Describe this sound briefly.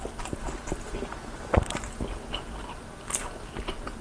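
Close-miked chewing of sausage and rice cake from a sotteok skewer: continuous wet mouth clicks, with a few louder sharp smacks scattered through.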